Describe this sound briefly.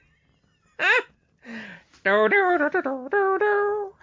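A person's voice sings a short wordless tune of a few held notes, stepping up and down in pitch. Before it comes one brief falling vocal cry.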